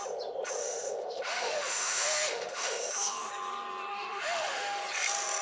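Remote-control excavator's small electric motors and gears whining and grinding as the bucket dumps and the cab and boom swing round. The pitch rises and falls in short sweeps, and a steady higher whine joins about halfway in.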